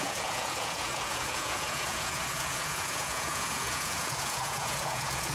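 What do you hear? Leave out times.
Lego toy train running along plastic track: a small electric motor whirring steadily, with the wheels rattling on the rails.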